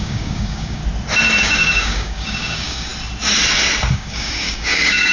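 A man breathing hard, winded from a five-minute plank: three long, loud exhales, a little under two seconds apart.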